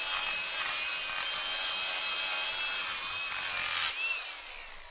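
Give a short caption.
Handheld power tool cleaning up metal on an implement's wheel hub, running with a steady high whine and a loud abrasive rasp, ahead of a wheel-bearing check.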